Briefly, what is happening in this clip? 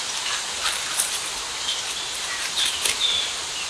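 Outdoor ambience: a steady hiss with small birds chirping in short clusters now and then, and light clicks and rustles of dry leaves and grass.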